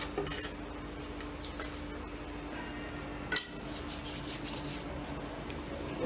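Hands kneading soft potato dough in a stainless steel bowl: light scrapes and small clicks of fingers against the metal. One sharp metallic clink comes about halfway through.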